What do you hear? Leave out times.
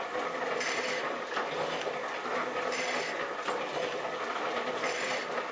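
Metal shaper running.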